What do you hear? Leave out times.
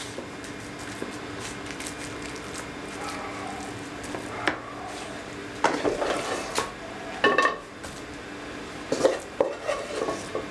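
Wooden spatula pressing, scraping and smoothing a thick, sticky carrot-halwa mixture into a plastic box, with several sharp taps of the spatula against the plastic.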